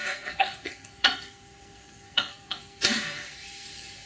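A man laughing excitedly in short breathy bursts, about six over a few seconds.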